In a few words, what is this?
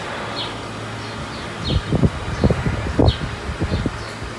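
jet aircraft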